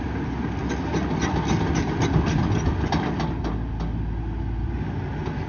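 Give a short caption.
Hitachi ZX135US-6 excavator's diesel engine running under working load as the machine tracks and swings.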